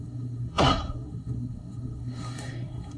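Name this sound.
knock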